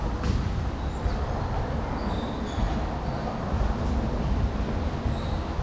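Low, uneven rumble of wind buffeting an action camera's microphone.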